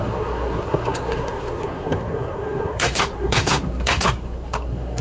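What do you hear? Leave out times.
Pneumatic DeWalt pin nailer driving small headless 3/4-inch pins into wooden trim.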